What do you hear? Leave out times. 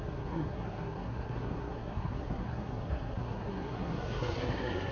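Steady street-traffic noise of cars and motorbikes.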